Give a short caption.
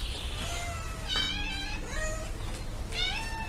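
Domestic cat meowing repeatedly.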